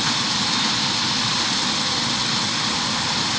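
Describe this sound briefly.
Combine harvester running steadily, a constant rushing machine noise with no pauses or changes.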